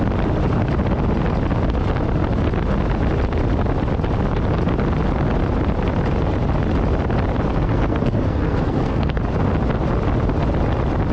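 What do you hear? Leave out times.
A 1963 Evinrude Big Twin 40 hp two-stroke twin-cylinder outboard running steadily at planing speed, with the rush of the wake and wind buffeting the microphone. The sound is loud and even throughout.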